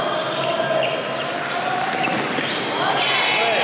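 Fencers' shoes squeaking and stepping on the piste in a large hall, with voices across the hall and a higher squeal about three seconds in.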